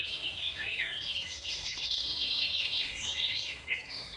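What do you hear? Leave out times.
Small songbirds singing in bursts of fast, twittering phrases.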